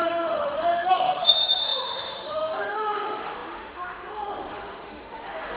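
Young players' voices calling out in an echoing gym hall, mixed with a volleyball being hit and bouncing on the court. A brief, thin high squeak comes about a second in.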